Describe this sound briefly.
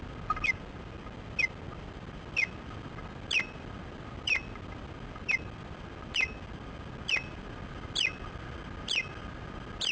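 Osprey calling.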